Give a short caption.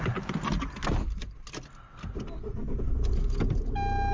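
Clicks, knocks and key jangles as someone climbs into a motorhome's cab.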